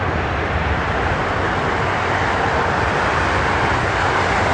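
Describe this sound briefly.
Boeing 777-200ER's twin Rolls-Royce Trent jet engines running steadily as the airliner taxis past.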